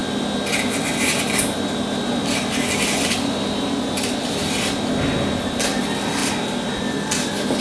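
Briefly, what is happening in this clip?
Small knife slicing a green bell pepper held in the hand: a run of irregular crisp cuts and snaps through the flesh, over a steady low hum.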